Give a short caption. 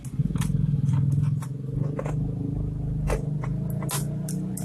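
Plastic clicks and snaps of an Asus A43S laptop keyboard being pried free of its retaining latches along the top edge, with low rubbing and handling noise of the keyboard against the case.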